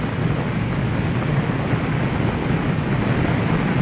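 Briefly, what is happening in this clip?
Motorcycle cruising at road speed: a steady rush of wind over the microphone with the engine's low drone underneath.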